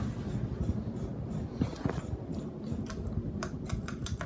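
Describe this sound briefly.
Ceiling fans running together.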